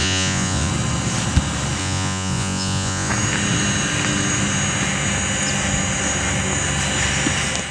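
DJI Mavic Pro quadcopter hovering some distance away: a steady propeller hum over outdoor background noise, with a single sharp click nearly one and a half seconds in.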